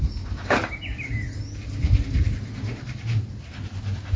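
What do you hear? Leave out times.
A knife cutting and scraping an iguana carcass on a wooden board: faint clicks and rubbing.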